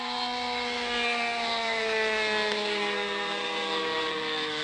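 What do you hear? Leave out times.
A 31cc Ryobi two-stroke engine turning a 16x8 three-blade propeller on a large radio-controlled model plane, droning steadily in flight.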